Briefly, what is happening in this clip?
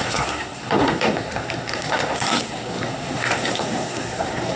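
A metal ladle stirring boiling kahwa in an aluminium saucepan, scraping and clinking against the pan in irregular bursts over the bubbling of the liquid.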